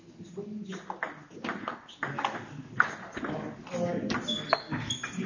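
Table tennis rally: the ball clicks sharply off the table and the bats in quick alternation, roughly every half second, with a short high squeak about four and a half seconds in.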